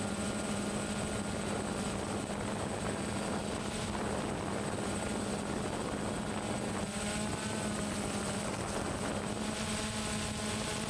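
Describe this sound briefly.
A drone's electric motors and propellers running with a steady pitched hum, heard up close from its onboard camera; the pitch shifts a little now and then as it manoeuvres.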